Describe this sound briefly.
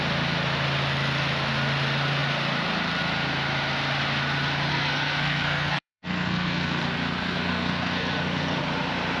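Leaf blower engine running steadily at high speed, with a loud rush of air and a steady high whine.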